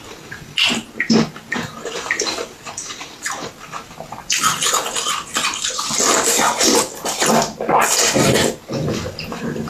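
Close-miked biting and chewing of a translucent blue piece of food: scattered clicks and mouth sounds, then a dense run of crunching and chewing in the second half.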